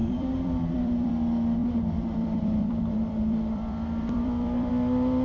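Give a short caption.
Honda S2000's 2-litre four-cylinder race engine heard from inside the cabin, running hard at high revs.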